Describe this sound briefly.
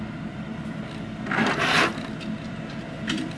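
Plastic toy cars handled on a tabletop.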